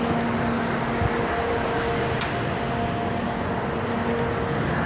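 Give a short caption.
Steady low rumble of vehicle engines and traffic, with a faint steady drone running through it.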